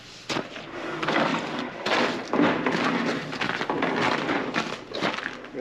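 Long wooden boards being handled and slid across a wooden frame: an irregular run of scraping, rubbing and light knocks.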